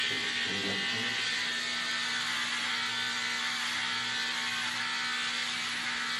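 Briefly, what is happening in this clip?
Electric hair clippers running with a steady buzz as they shave long hair off a scalp.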